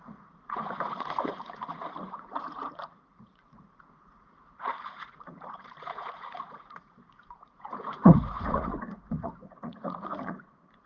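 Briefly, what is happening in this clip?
A hooked fish splashing and thrashing at the water's surface beside a kayak while it is reeled in, in four separate bursts.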